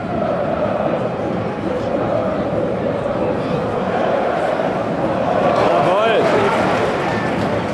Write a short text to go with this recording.
Chanting Football Fans at the Match Cologne vs. Bochum (2:0)